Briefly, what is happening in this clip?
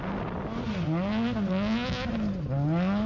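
Rally cars at full effort on a gravel stage, one after another: each engine revs hard, its pitch climbing and dropping again and again with gear changes and lifts through the bend. There are three passes, each ending in an abrupt cut.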